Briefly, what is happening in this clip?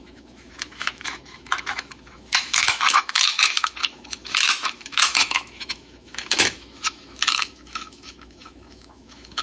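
Fork and fingers prying apart the shell of a cooked lobster claw and pulling out the meat: irregular sharp clicks, cracks and scrapes of shell and metal.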